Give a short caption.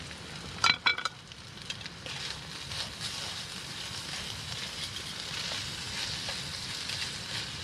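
Minced meat sizzling steadily in a frying pan on a gas canister stove, with a few sharp clinks of utensils against the pan.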